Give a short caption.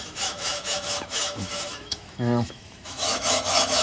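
Gloved hand scrubbing the soapy steel inside of a new offset smoker's firebox, rapid back-and-forth scraping strokes. The scrubbing strips the factory grease off the bare metal before seasoning.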